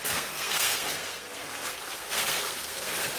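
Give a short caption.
Torn Christmas wrapping paper being crumpled and gathered up, rustling in several uneven swells.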